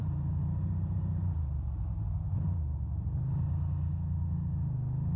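2006 Ducati Monster 620's air-cooled L-twin engine running at low revs under light throttle, its pitch rising and falling slightly a couple of times.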